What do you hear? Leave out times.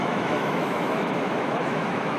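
Madrid Metro trains in an underground station.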